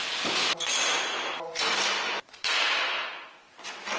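Metal-cutting chop saw with a carbide-tipped blade cutting steel flat bar, broken by a few sharp clicks. About two thirds in, the saw noise dies away, and it starts up again near the end.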